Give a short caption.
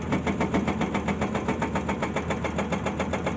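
Hydraulic rock breaker on a Tata Hitachi excavator hammering rapidly into rock, a fast steady pounding over the excavator's diesel engine running under load.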